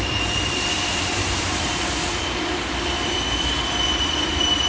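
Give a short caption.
Seoul Line 3 GEC chopper-controlled electric train pulling into the station and braking, with a low rumble under a steady high squeal. The squeal wavers and rises slightly.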